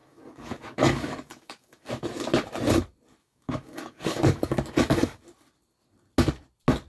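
Knife cutting and scraping through packing tape on a cardboard shipping box, in several bursts, followed by three sharp clicks near the end.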